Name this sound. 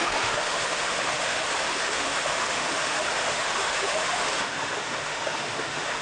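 stream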